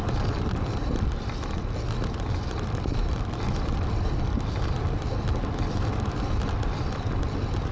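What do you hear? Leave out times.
Wind buffeting the microphone of a camera riding on a moving bicycle, a steady low rumble with the hiss of tyres rolling on the path.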